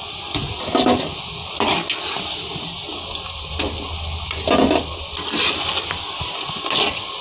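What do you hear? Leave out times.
Pakoras deep-frying in hot oil in a kadai, a steady sizzle.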